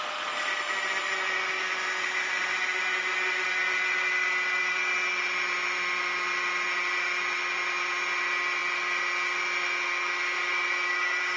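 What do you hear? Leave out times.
Black & Decker 820 W angle grinder with an abrasive cut-off disc, cutting through thick steel rebar.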